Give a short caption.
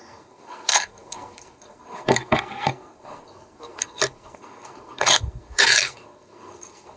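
Glass and cutlery clinks: a drinking glass set down and a steel fork knocking and scraping against a serving tray as noodles are gathered. Several sharp clinks and knocks.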